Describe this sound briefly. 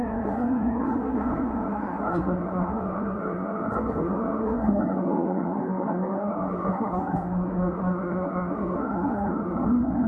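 Gong played continuously, a steady dense ringing of many overlapping tones with no separate strikes standing out.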